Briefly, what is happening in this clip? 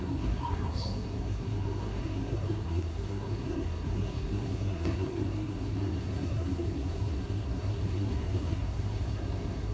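Ride noise inside the RBDe 4/4 I 222 electric railcar under way: a steady rumble of the running train with a hum that fades and returns, and an occasional faint click.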